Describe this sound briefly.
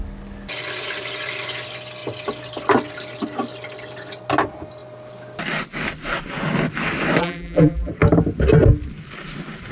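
Dishwashing at a small stainless-steel sink.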